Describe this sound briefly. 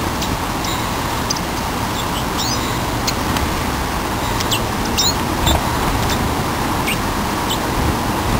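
Small garden songbirds giving short, thin, high-pitched call notes, scattered irregularly and faint.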